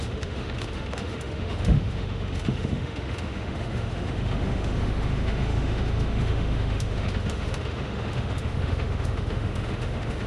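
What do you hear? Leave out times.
Diesel engine of a Thaco Forland FD950 truck running steadily.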